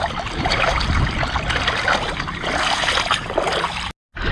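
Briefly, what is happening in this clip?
Shallow river water sloshing and splashing irregularly as hands work in it, picking up snails and shells at the river's edge.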